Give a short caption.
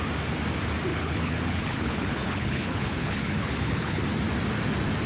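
Wind on the microphone and ocean surf: a steady, loud rush of noise.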